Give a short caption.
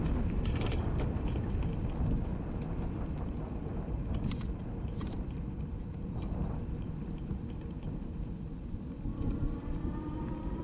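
Steady low rumble of wind and rolling noise from travelling along a paved trail.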